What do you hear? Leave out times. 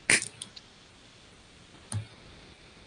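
A few short, sharp clicks over faint background hiss.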